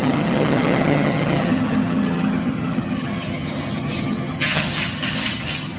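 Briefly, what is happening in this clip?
Automated side-loader garbage truck running.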